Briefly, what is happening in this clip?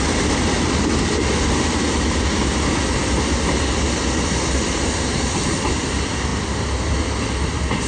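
Class 158 diesel multiple unit pulling away and receding, its engine drone and running noise steadily fading.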